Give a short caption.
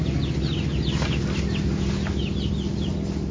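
Chickens clucking, with short chirping bird calls, over a steady low hum.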